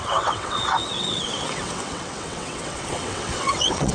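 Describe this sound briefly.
Canoe being shifted and dragged over grass and brush by hand: the hull rubbing and scraping.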